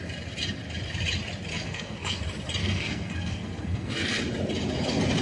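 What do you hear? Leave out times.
Rumble of a road vehicle driving past.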